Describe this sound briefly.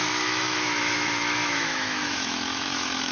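Small gasoline lawn mower engine running under load while mowing thick, overgrown grass. Its pitch repeatedly dips and recovers, and it grows louder and fainter as the mower moves nearer and farther.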